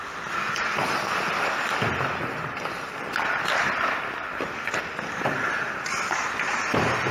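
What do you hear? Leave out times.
Ice hockey play close to the net: skate blades scraping and carving the ice, with sharp clacks of sticks and puck striking the ice, pads and boards scattered throughout.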